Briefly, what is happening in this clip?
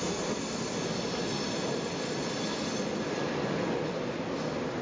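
SNCB passenger coaches rolling along the station track with a steady rumble.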